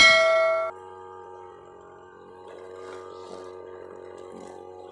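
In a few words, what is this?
notification ding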